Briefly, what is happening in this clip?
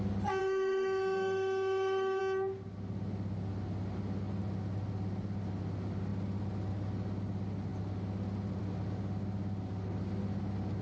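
Steady low hum of a locomotive running, heard from its driver's cab.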